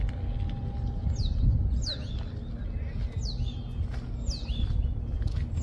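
A bird calling over and over: five short whistled notes, each sweeping sharply down in pitch, about a second apart. Under them runs a low rumble.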